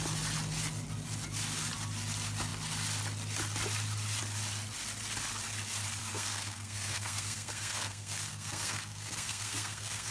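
Plastic bag worn as a glove crinkling and rustling in irregular bursts as a hand kneads marinade into raw pork small intestines in a stainless steel bowl. A steady low hum runs underneath.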